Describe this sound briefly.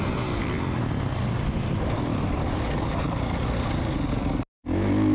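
Kawasaki dirt bike engine heard up close from on the bike, revving up and down again and again as it is ridden along a dirt trail.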